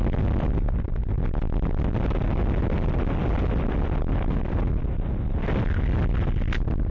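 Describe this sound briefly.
Heavy wind buffeting the microphone of a camera flying on a paraglider: a dense, loud rush that stays at the limit of the recording level throughout.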